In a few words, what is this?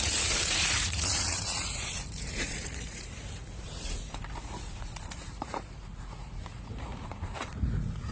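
cellophane wrap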